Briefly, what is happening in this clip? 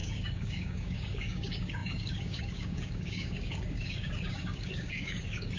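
Harbour ambience at night: a steady low rumble with faint small ticks and patter scattered over it.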